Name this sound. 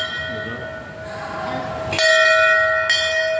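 temple bell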